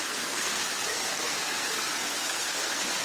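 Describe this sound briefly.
Small waterfall, a thin ribbon of water falling down a rock gully into a rocky burn: a steady, even hiss of falling and running water.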